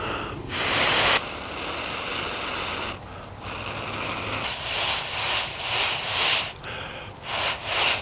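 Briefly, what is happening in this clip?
A person blowing into a hand-held bundle of dry grass tinder around a glowing cramp ball ember to coax it into flame. It comes as a series of breaths of rushing air: a long strong blow early on.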